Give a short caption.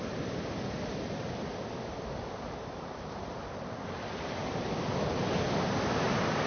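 Ocean waves breaking on a shore.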